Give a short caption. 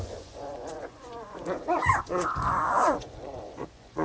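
Newborn puppies grunting and squeaking while they nurse.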